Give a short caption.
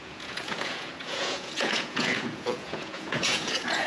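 Rubber snowmobile track and the metal rear suspension skid of a 2002 Polaris XC 500 being wrestled into place by hand: irregular scraping and rubbing with a few light knocks as the skid is worked into the track.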